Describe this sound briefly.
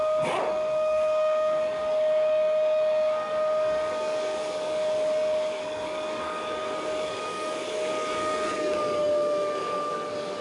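Workshop dust-extraction vacuum (shop vac) running steadily with a high, even whine, at full speed after just starting.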